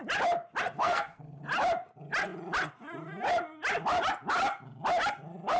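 Shetland sheepdogs play-barking at a cable that moves in the floor: sharp, repeated barks, about two a second.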